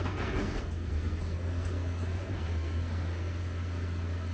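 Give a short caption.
Hyundai 290LC-9 crawler excavator's diesel engine running steadily with a deep drone while the machine works. Several sharp clatters and knocks sound over it.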